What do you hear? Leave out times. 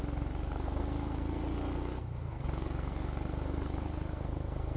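Motorcycle engine running steadily under way, its firing pulses deep and even.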